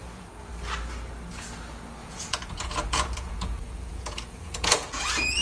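Scattered clicks and knocks of a door's lever handle and latch being worked, over a low steady hum. Near the end a door hinge squeaks in a short rising tone that levels off and holds.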